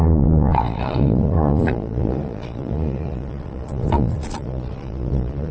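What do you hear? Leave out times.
Thunder rolling.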